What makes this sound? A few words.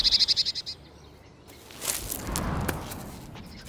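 songbird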